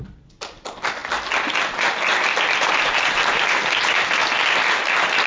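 Audience applauding after a moment of quiet: a few first claps about half a second in, quickly filling out into full, steady applause.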